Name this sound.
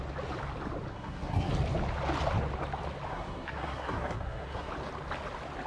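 wind and water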